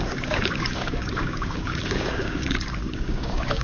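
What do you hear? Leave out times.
Water lapping and wind on the microphone, with a few small knocks and clicks.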